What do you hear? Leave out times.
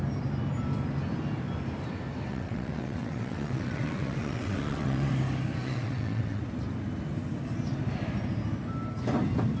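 Street traffic: a steady low rumble of passing vehicle engines.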